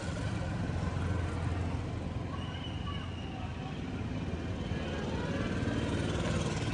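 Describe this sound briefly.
Steady road traffic rumbling past, while petrol runs from an upturned plastic bottle into a scooter's fuel tank.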